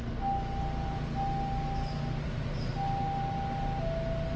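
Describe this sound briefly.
Subway train running.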